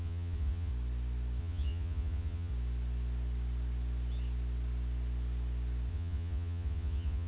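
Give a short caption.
Steady electrical mains hum with a stack of overtones, the loudest sound throughout, picked up in a webcam's audio.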